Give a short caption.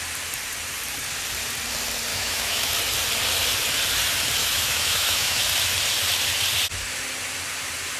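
Kato N-scale Amtrak Amfleet passenger cars rolling on track behind an ACS-64 locomotive: a steady rushing hiss of small metal wheels on the rails, swelling and easing as the cars pass close.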